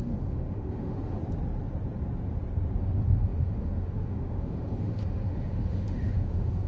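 Steady low rumble of road and engine noise inside a moving minivan's cabin.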